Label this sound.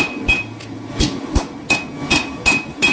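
forging hammer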